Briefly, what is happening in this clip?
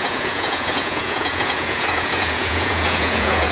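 A WAP5 electric locomotive and its passenger coaches pass at high speed.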